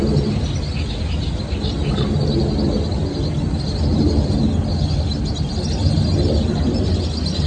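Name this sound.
bird flock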